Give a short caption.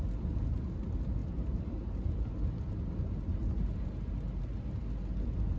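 Steady low rumble of a car driving on a wet road, heard inside the cabin, with rain on the car.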